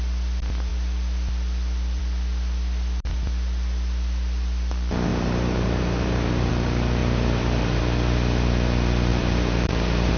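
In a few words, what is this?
tape hiss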